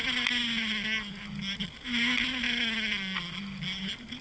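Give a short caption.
Underwater sound picked up by a camera in its housing at depth.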